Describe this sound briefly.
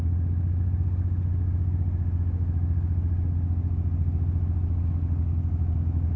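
Vehicle engine running steadily with a strong low hum.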